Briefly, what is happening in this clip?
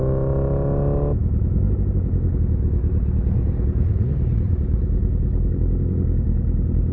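Motorcycle engine under way.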